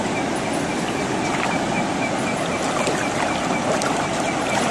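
Steady rush of river water, with a few faint clicks.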